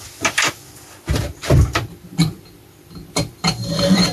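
Cylinder head of a 49cc Honda four-stroke moped engine being handled and slid onto the cylinder studs: a series of short metal knocks and clicks, the loudest about one and a half seconds in, then a brief scraping and rubbing near the end.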